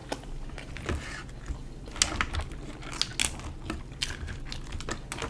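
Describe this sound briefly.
Close-miked eating sounds: chewing, and irregular clicks and cracks of boiled shellfish shells being broken and peeled by hand, with a few sharper snaps among them.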